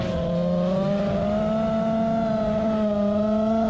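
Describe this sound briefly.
FPV quadcopter's motors and propellers whining steadily, the pitch rising and falling as the throttle changes.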